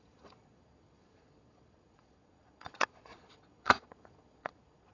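Handling noise as fishing gear is moved through bankside vegetation: a few sharp, irregular clicks and crackles, a cluster about two and a half seconds in, the loudest a second later, and a last one just after five seconds.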